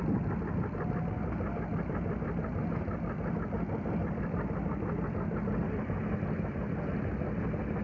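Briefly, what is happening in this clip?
Tractor engine running steadily, a continuous loud drone with no break.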